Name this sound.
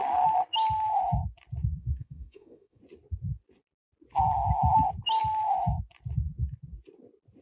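dove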